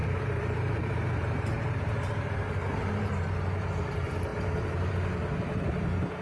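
Caterpillar 988B wheel loader's V8 diesel engine running steadily as the loader carries a large marble block on its forks: a deep, continuous engine hum, its note shifting slightly near the end.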